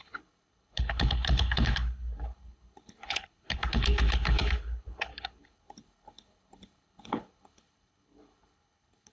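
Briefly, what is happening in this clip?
Computer keyboard typing: rapid key clicks in four bursts with short pauses between them.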